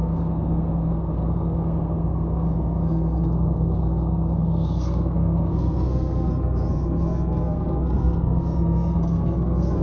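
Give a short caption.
Heavy truck's diesel engine running steadily at cruising speed, with a low even hum and tyre and road noise, heard from inside the cab.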